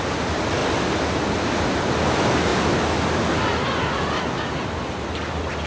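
Heavy ocean surf breaking and churning, a steady rushing wash that swells to its loudest about halfway through.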